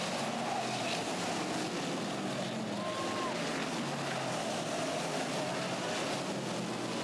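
Several stock car engines running on the race track: a steady, loud drone whose pitch wavers as the cars circle.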